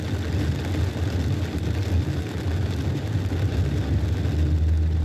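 Road noise inside a car's cabin while driving on a wet highway: a steady low rumble of engine and tyres, with the hiss of tyres on wet pavement.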